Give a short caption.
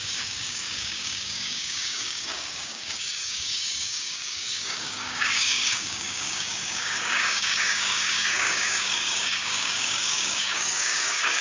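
Steam gun of a 220V 6 kW commercial steam car wash machine spraying steam onto a car tyre and wheel: a loud, steady hiss that swells and eases as it works, with a faint low hum coming and going.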